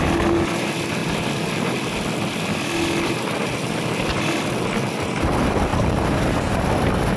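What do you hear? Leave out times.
A vehicle's engine running at road speed, with wind rushing over the microphone.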